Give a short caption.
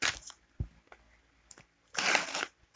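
A homemade paper blind bag being handled and pulled open: the paper rustles and crinkles in short bursts.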